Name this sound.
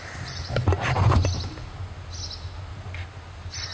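birds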